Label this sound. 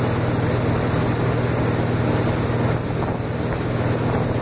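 boat engine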